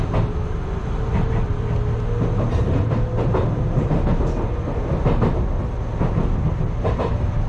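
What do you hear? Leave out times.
Enshu Railway electric train running at speed, heard from the front car.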